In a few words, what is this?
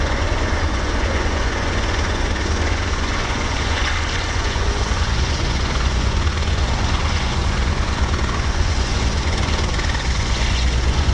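helicopter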